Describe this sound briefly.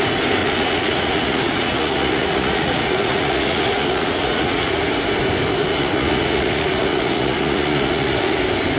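Airbus A330-243's two Rolls-Royce Trent 700 turbofan engines at taxi power as the airliner rolls past, a steady jet rumble and whine.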